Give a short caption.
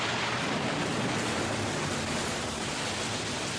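Steady rushing hiss of noise that starts suddenly and slowly fades, with a faint low hum beneath it.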